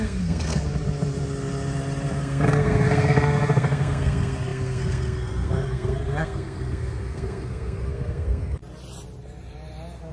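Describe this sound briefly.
A big group of snowmobiles passing one after another on the trail.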